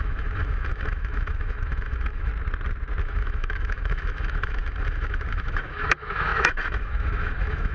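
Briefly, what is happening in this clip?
Radio-controlled Maisto toy car running, its electric motor whining steadily over a heavy rumble of the wheels and chassis rattling on the ground. It is heard up close from a camera mounted on the car.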